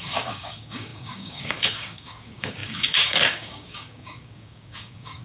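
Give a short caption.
Wax-based coloured pencil scratching on colouring-book paper in short shading strokes, with a few sharp clicks.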